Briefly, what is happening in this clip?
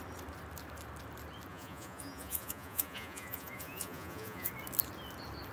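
Lop-eared rabbits chewing dandelion stems and flowers: a rapid, continuous patter of small crunching clicks. Birds chirp briefly now and then in the background.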